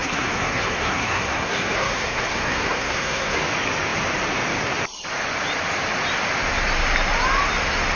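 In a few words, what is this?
river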